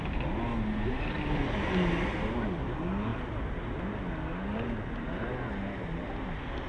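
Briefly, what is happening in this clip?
Jet ski engine, which the onlooker takes for a two-stroke, revving up and down as the rider carves turns.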